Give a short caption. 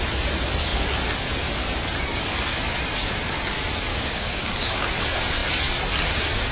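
Steady outdoor nature-ambience hiss, like rushing water, with a few faint short chirps scattered through it.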